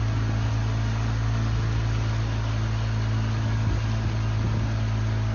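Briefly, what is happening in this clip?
Motorboat engine running steadily at cruising speed, a constant low hum.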